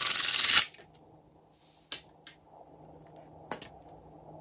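A squeezed, cut-open balloon of slime hisses as air and slime spurt out of it, stopping sharply under a second in. Afterwards come a few soft sticky clicks and pops as the slimy balloon is handled.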